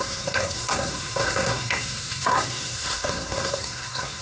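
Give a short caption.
Ground beef, onion and green bell pepper sizzling in oil in a non-stick pan while a wooden spatula stirs and scrapes through them.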